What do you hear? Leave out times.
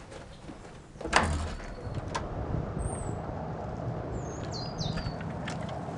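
Sparse soft clicks and knocks.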